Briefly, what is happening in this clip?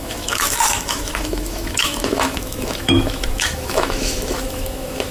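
A person biting and chewing pieces of coriander chicken masala, eaten by hand: irregular sharp mouth clicks and bites throughout. A faint steady hum runs underneath.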